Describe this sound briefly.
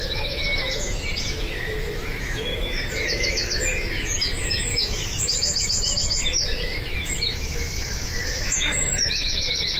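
Birds singing and chirping, with repeated short, rapid high trills from several birds, over a steady background hiss.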